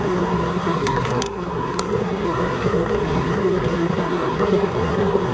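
Air conditioner's outdoor condensing unit running: a steady mechanical hum from the compressor and condenser fan, with a few light clicks between a half and one and a half seconds in.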